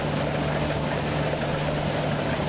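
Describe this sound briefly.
Combine harvesters running while cutting grain: a steady engine drone with a constant low hum.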